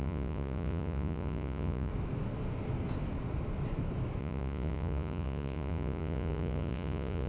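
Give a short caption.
Tokyo Metro Marunouchi Line subway train running through a tunnel, heard from on board: a steady rumble of wheels on rail with a faint steady whine.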